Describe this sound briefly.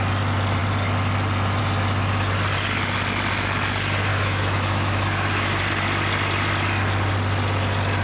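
Tractor's diesel engine pulling a fully loaded trolley uphill in high-range first gear, running steadily under heavy load with a constant low drone.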